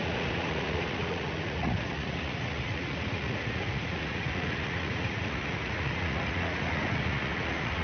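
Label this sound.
traffic noise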